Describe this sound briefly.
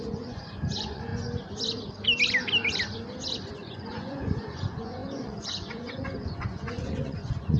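Bulbuls calling.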